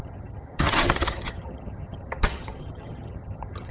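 Go stones clacking: a short clatter of stones about a second in, then a single sharp click of a stone set down on the board.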